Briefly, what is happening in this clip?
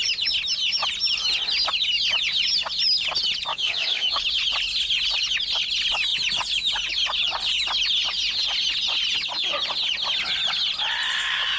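A flock of young chickens peeping and cheeping, many high calls overlapping at once.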